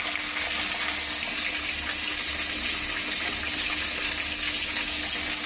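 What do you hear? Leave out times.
Fish pieces frying in hot oil in a kadai: a steady sizzle with fine crackling throughout.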